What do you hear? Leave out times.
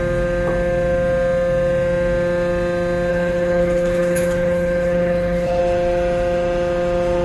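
The ferry's machinery running with a loud, steady drone of fixed pitch while the ship manoeuvres to berth.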